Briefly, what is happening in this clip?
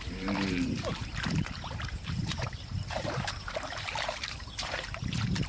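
Hands splashing and squelching through shallow muddy water while groping in the mud for fish: irregular small splashes and wet slaps.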